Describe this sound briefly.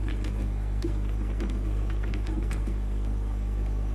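Computer keyboard being typed on: irregular runs of key clicks with short pauses, over a steady low hum.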